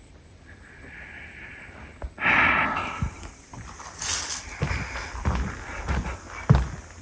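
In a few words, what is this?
footsteps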